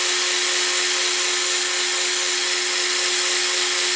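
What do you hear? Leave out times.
Metal lathe running with a high-speed-steel boring bar taking a slow cut inside a cast-iron backplate.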